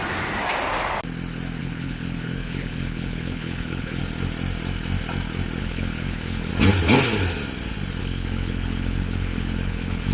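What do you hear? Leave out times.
2022 Suzuki GSX-R1000's inline-four engine idling steadily through a Yoshimura titanium slip-on exhaust.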